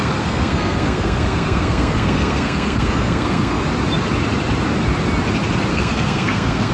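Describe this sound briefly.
Steady rushing of the Brandenberger Ache, a fast Alpine mountain river, with a few faint bird chirps above it.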